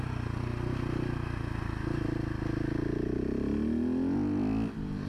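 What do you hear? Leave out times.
KTM 690 SMC R's single-cylinder four-stroke engine under hard acceleration. Its pitch climbs and drops as it goes through the gears.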